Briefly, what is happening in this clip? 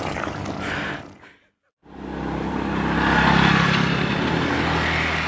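A motor's steady drone.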